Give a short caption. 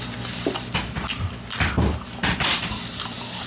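A person chewing French fries close to the microphone: soft, scattered mouth clicks and chewing sounds.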